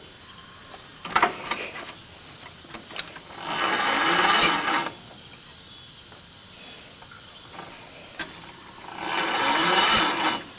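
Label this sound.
tractor engine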